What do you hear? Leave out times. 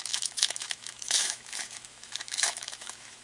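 Foil wrapper of a 2008 Upper Deck Masterpieces football card pack being torn open and crinkled by hand.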